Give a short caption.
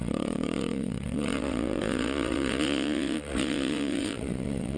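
Motocross bike engine revving hard and dropping back over and over as it is ridden around a dirt track.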